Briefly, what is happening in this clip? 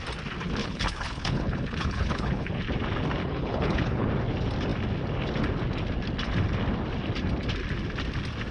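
Mountain bike descending fast on a rough gravel trail: tyres crunching over loose stones and the bike rattling with constant small knocks, under heavy wind buffeting on the camera microphone.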